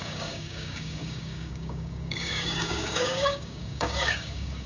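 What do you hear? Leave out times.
A metal spatula stirs thick coconut-milk curry in a large aluminium pan, giving about a dozen sharp, irregular clanks against the pan over a steady low rumble.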